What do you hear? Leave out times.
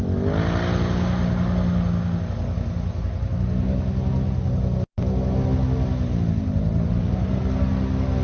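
ATV engines revving through mud and water, the pitch rising and falling with the throttle.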